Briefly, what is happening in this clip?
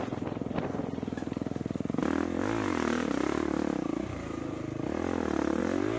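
Dirt bike engine running hard under load, its pitch repeatedly rising and falling as the throttle is worked, with chassis clatter and rattle from rough ground.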